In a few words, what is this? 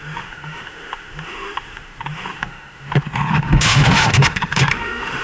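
snowmobile engine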